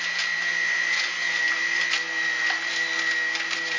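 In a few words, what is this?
juicer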